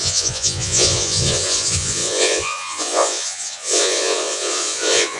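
Sugar sizzling and crackling in hot ghee in a metal karahi. From about two seconds in, a metal slotted spatula scrapes and stirs it against the pan in short strokes.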